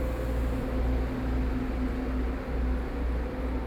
十分車站, Pingxi District, New Taipei City - Train pull into the station
Train pull into the station .
New Taipei City, Taiwan, 13 November 2012, ~16:00